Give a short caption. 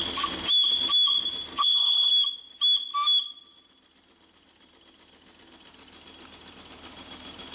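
Miniature steam donkey's vertical boiler hissing steadily with escaping steam.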